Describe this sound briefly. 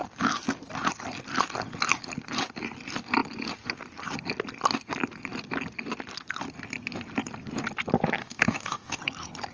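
Close-miked biting and chewing of a macaron with a caramelized sugar top.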